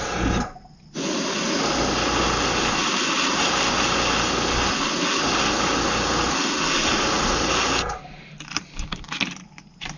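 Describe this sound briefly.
Handheld hot-air dryer switched on in a short burst.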